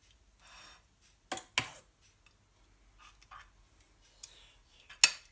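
A metal spoon clinking against a glass baking dish as béchamel sauce is spread over its bottom: two light clinks about one and a half seconds in and a sharper one near the end, with faint scraping between.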